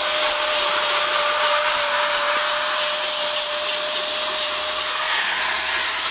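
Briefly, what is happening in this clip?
Angle grinder cutting a groove along a row of red clay bricks: a steady motor whine under the harsh hiss of the disc grinding through the brick.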